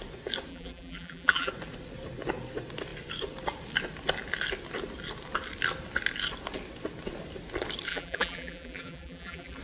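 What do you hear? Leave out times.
A person biting and chewing steamed snake close to the microphone, with many irregular sharp crunches and clicks.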